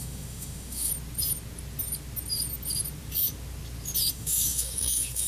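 Satelec piezoelectric ultrasonic scaler with a P2L perio tip, run on low power, chirping and squeaking in short, irregular high-pitched bursts as the tip works against the plastic teeth of a typodont. This squeal comes from the plastic model and does not occur on real teeth.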